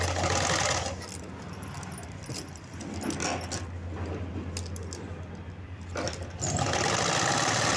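Sewing machine stitching in two runs, a short one at the start and a longer, louder one near the end, with a steady low hum between them; the bangles on the sewer's wrists clink now and then as she guides the cloth.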